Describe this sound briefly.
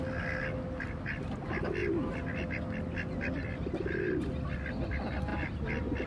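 Ducks and Canada geese calling on a pond.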